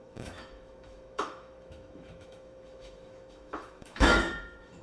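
Refrigerator door being handled: a light knock about a second in, then the door shut with a loud thud and a short ringing rattle about four seconds in.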